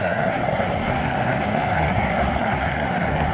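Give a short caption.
Ship's engine running steadily: an even, unbroken low drone.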